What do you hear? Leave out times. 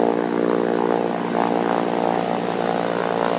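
Propeller aircraft engine running.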